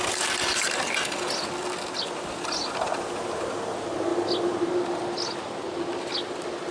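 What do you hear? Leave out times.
Spring garden ambience.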